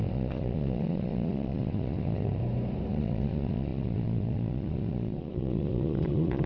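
Steady low rumble of wind and road noise on a camera riding along on a moving bicycle, with a low droning hum under it.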